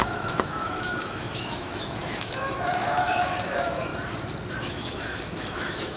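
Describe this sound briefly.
An insect trilling in one steady high tone, over background noise with scattered sharp clicks.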